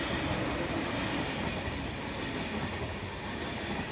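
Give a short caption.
A TGV high-speed train passing close by with a steady rumble, its wheels clattering over the rail joints.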